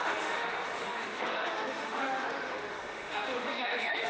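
Indistinct chatter of several people talking over one another, none of it clear enough to make out words.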